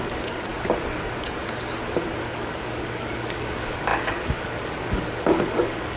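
A few faint clicks and taps of a flathead screwdriver prying the O-ring and seal seat out of a centrifugal pump's seal cap, with the parts set down on the bench, over a low room hum.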